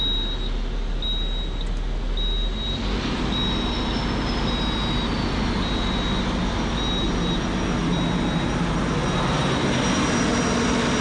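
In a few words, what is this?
diesel engine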